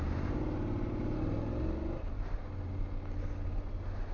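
BMW adventure motorcycle engine accelerating from low speed, heard from the rider's seat. Its pitch rises for about two seconds, then drops and runs steady.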